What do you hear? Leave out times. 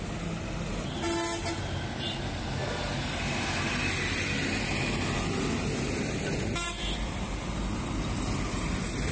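Heavily loaded trucks driving past one after another on a highway, their engines and tyres on the asphalt swelling and fading with each pass. Horns honk a few times along the way.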